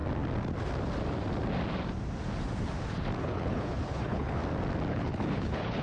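Loud wind buffeting the microphone of a camera worn by a downhill skier, a steady low rumble, with the hiss of skis sliding over packed, tracked snow that swells briefly a few times.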